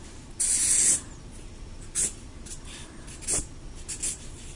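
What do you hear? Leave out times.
Sharpie marker tip scratching across paper in quick hatching strokes, each stroke a short dry hiss.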